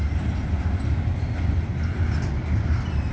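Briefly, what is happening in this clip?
Double-stack intermodal freight train's well cars rolling past: a steady heavy rumble of steel wheels on the rails.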